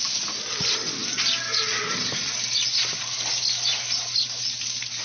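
Water spraying from a garden hose onto a horse's head and neck and splashing off the wall, a steady hiss with spattering. A short animal call sounds about one and a half seconds in.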